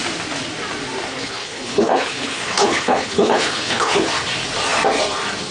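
Flat metal spatula stirring sugar into jujube and tamarind pickle cooking in a karai over a steady sizzle. From about two seconds in, the spatula scrapes and knocks against the pan about nine times.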